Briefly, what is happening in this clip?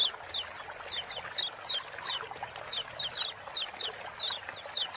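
Lemon-bellied white-eyes (kecial kuning) giving fast, busy 'ciak-ciak' chirps.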